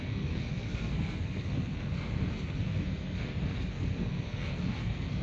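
Steady road noise inside a moving car's cabin: a low rumble with tyre hiss from a rain-wet road.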